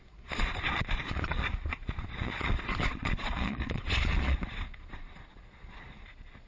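Handling noise from an action camera being turned around: rubbing, bumps and sharp clicks on its housing, loud for about four seconds and then settling to a faint rustle.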